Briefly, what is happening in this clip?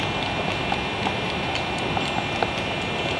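Horse's hooves clopping on the pavement as it pulls a wagon, in scattered irregular knocks over a steady street hum.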